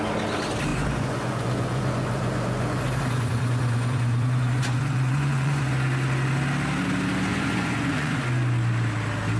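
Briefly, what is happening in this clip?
Dump truck's diesel engine running steadily.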